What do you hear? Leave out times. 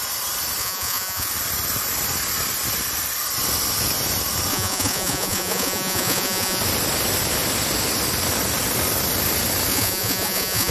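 Electric angle grinder cutting channels into a concrete block wall for electrical conduit.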